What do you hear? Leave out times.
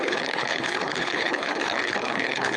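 Porsche Boxster S (987) mid-mounted flat-six heard from inside the cabin, running at part throttle.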